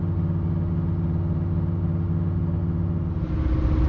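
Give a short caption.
A boat engine running steadily at an even pitch.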